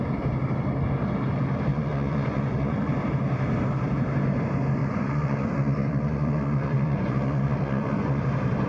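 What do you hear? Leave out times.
Fortschritt E514 combine harvester running at work.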